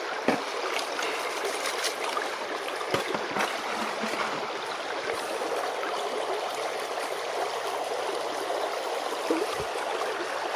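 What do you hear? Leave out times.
Creek water rushing steadily through a wooden stream sluice box and over its riffles.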